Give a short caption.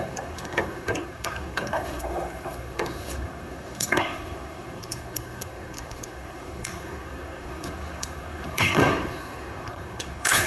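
Hands handling a laser tube's silicone water hoses and wire connectors: scattered small clicks, taps and rubbing, with a few louder knocks of hard plastic and metal parts.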